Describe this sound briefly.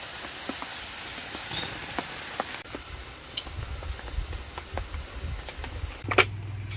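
Sliced onions frying in a pan.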